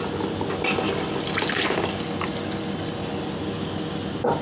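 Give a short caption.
Soaked rice poured from a steel bowl into a pot of boiling stock and stirred in with a perforated steel spoon, with a soft wet pouring sound and several sharp metal clinks against the pot.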